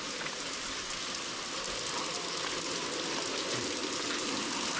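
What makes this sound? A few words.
rain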